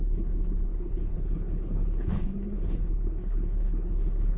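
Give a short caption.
Tow truck's engine running steadily as it drives slowly, a low rumble heard from inside the cab.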